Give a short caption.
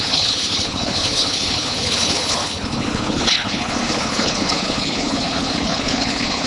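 Homemade circular saw bench running steadily while its large blade rips a mahogany plank lengthwise. A high cutting whine comes and goes as the board is fed through.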